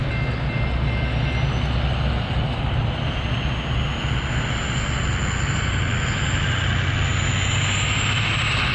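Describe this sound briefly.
Train rolling past, a steady rumble of wheels on rail.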